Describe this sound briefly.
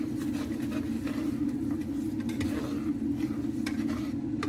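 Wooden spatula stirring and scraping curry sauce in a frying pan on the stove.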